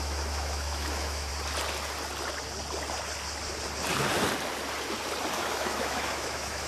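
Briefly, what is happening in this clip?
Wind on the microphone over calm sea water, with a steady low rumble throughout.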